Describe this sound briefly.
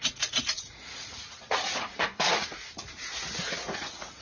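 A string of sharp clicks and light metallic clinks, some in quick clusters.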